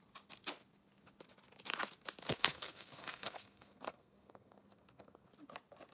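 Wrapping being torn and crinkled off a small cardboard earbuds box: scattered light rustles, then a louder spell of crinkling and tearing about one and a half seconds in, settling back to a few faint rustles.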